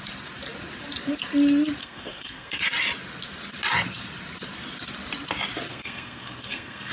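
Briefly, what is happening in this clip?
Metal spoon and fork clinking and scraping against a plate of fried rice in irregular taps.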